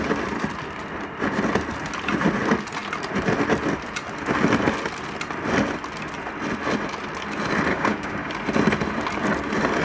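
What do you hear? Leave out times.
Kenmore refrigerator (model 106.56546401) ice dispenser in crushed-ice mode, its crusher running and crushed ice pouring into a styrofoam cup with a continuous crackling, grinding rattle that swells and dips.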